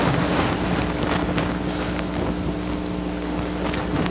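Steady room tone in a pause between spoken lines: a low, even hum with a faint hiss and a few faint ticks. The last word fades out just at the start.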